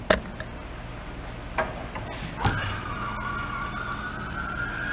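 An air jack for a four-post lift (a scissor-type bridge jack) being released. A couple of sharp clicks come at the start and another partway through, then a steady whine rises slightly in pitch for about three seconds as the jack lowers on its release.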